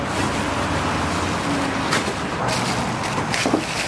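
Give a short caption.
Plastic bags crinkling and bamboo skewers clicking against a stainless-steel tray as marinated whole chickens are unbagged and laid out, with scattered sharp ticks over a steady background of traffic hum.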